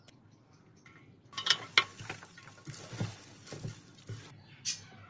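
Hands tossing and squishing seasoned pieces of raw fat in an enamel bowl: soft wet slaps and rustles starting about one and a half seconds in, with a couple of sharper taps just before two seconds in.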